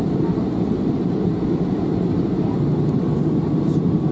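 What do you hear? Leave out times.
Airbus A320-214's CFM56-5B jet engines and the rush of air over the airframe, heard inside the passenger cabin as a loud, steady low roar.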